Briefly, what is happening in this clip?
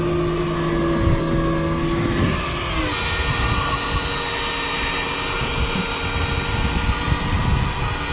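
Piscifun Kraken electric deep-drop reel's motor whining steadily as it winds line up from depth.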